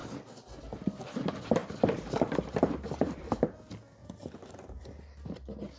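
Cardboard box and packaging being handled while an air purifier is unboxed: a quick, uneven run of knocks and taps, densest in the first half.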